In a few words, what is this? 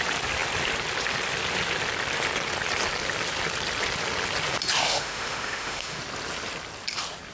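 frying pan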